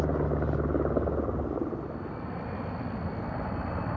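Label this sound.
helicopter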